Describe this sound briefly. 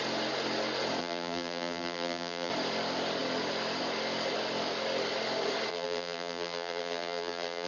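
Makita reciprocating saw cutting a curve through a thick wooden slab.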